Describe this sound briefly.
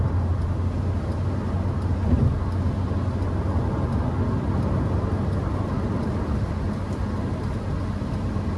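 Cabin noise of a Hyundai HB20 1.6 automatic driving at road speed: a steady engine and road drone with tyre noise.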